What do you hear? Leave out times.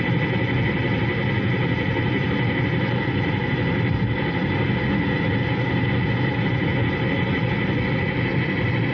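Car AM radio tuned to 1230 AM giving out steady crackling static from lightning.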